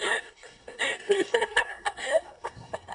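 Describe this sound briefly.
A woman laughing hard, in repeated short bursts.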